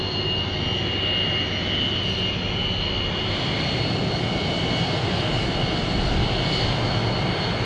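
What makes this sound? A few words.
jet engine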